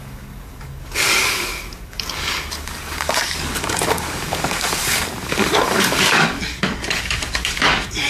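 An injured man moving on a sofa: a rustle, then a run of light knocks and handling noises as he shifts forward and takes up a crutch, with strained breaths.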